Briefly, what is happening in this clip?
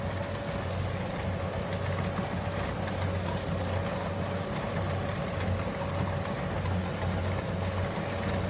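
Kubota DC70 rice combine harvester's diesel engine running steadily under load while cutting and threshing lodged rice.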